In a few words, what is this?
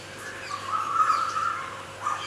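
bird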